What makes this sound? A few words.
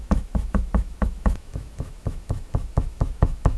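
colored pencil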